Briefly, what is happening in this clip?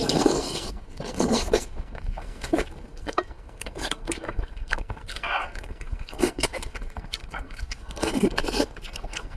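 Close-miked mukbang eating sounds: a man sucking and chewing stewed fish head from chopsticks, with a run of wet lip smacks and clicks and a few longer sucking noises.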